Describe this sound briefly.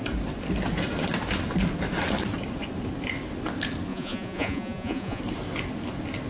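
Close-miked chewing and biting into a burger, with scattered sharp wet smacks and clicks over a steady low hum.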